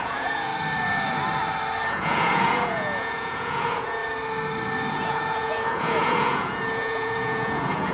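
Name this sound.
children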